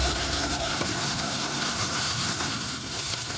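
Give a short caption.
Two marbled wagyu sirloin steaks sizzling steadily on a hot cast-iron griddle, just after being laid on.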